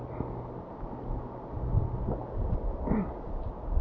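Wind rumbling on an action camera's microphone over open water, with a brief murmured sound about three seconds in.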